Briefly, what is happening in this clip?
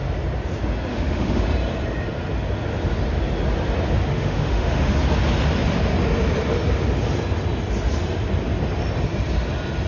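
CSX freight train of autorack cars rolling steadily past a grade crossing: a continuous loud rumble of steel wheels on rail.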